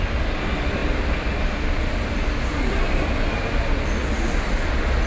Wanfang Hospital Station - soundwalk
walking in the MRT Station, Sony PCM D50 + Soundman OKM II